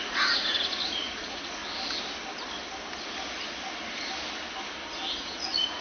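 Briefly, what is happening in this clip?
Crows cawing in short runs of two to four calls, repeated several times, with smaller birds chirping in between over a steady background hum.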